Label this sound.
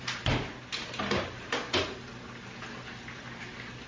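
kitchen utensils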